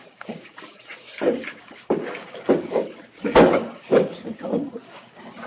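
Irregular rustles and knocks of papers and objects handled on a desk close to the microphone, with one sharp knock about three seconds in.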